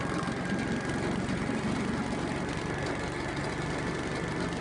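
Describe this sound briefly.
ZID 4.5 single-cylinder petrol engine running steadily, driving a screw-cone log splitter. Its pitch sags briefly a couple of times as the cone works into the logs.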